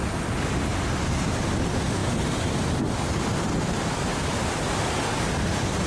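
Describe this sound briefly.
Steady noise of surf washing on a beach, with wind buffeting the microphone.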